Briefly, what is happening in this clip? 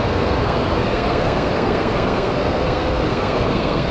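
Steady rushing roar of water released through a dam spillway and churning the river below.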